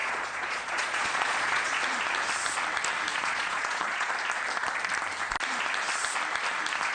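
Studio audience applauding steadily, a dense clapping with no breaks.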